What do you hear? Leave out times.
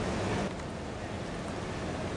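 River water rushing and churning over rocks.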